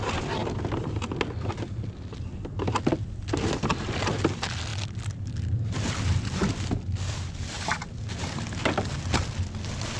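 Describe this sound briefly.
Irregular clattering, crunching and rustling of objects being handled and knocked together, as when rummaging through discarded rubbish.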